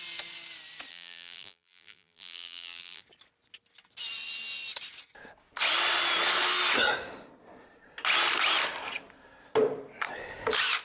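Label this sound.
drill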